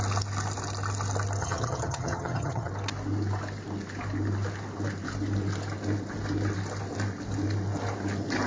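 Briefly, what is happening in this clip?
Servis Superheat washer's wringer rollers turning over a steady low electric-motor hum, with water squeezed from the washing streaming and splashing back into the tub.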